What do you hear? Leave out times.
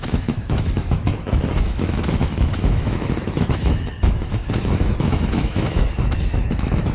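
Fireworks display: a loud, dense, unbroken barrage of bangs and crackling, with a few faint falling whistles.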